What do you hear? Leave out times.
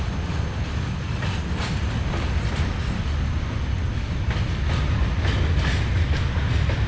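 Passenger train running on rails.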